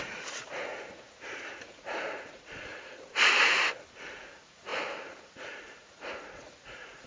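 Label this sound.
breathing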